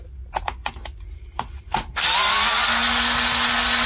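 Cordless drill-driver with a T10 Torx bit backing out the case screws of a Makita 18V LXT battery: the motor winds down just after the start, a few sharp clicks follow, then it spins up and runs steadily again from about two seconds in.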